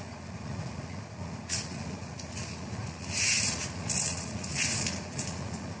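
Hands picking up and handling a small plastic container of sequins: a few faint rustles and rattles, mostly in the second half, over a steady low hum.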